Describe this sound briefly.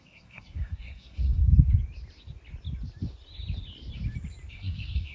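Small birds chirping and singing.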